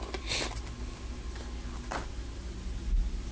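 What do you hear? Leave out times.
A few sharp clicks and knocks over a low steady rumble.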